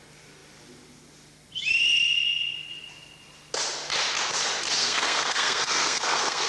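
A referee's whistle blown once, a single held blast of about a second. About three and a half seconds in, a loud, dense crackling noise starts suddenly and runs on.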